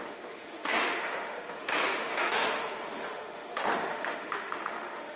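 Foosball table in play: the hard ball and rods knocking sharply four times, roughly a second apart, each knock ringing briefly in the table, followed by a few lighter clicks near the end.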